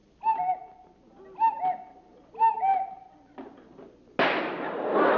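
Cuckoo clock calling three times, each a two-note falling "cu-ckoo". A little over four seconds in, a sudden loud, steady rush of noise starts and continues.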